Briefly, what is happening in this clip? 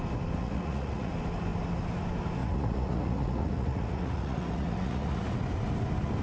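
2007 Triumph Sprint ST 1050's three-cylinder engine running steadily at highway cruising speed, with wind and road noise.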